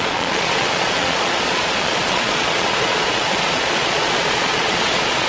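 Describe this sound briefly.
Furnace blower running, a steady loud rush of air with a faint steady whine, from the open cabinet while the furnace runs for its temperature-rise check.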